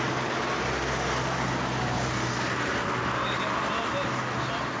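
Steady low vehicle engine drone with road noise, and indistinct voices underneath.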